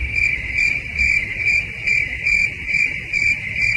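A steady high-pitched trill that pulses about two and a half times a second, over a low steady hum.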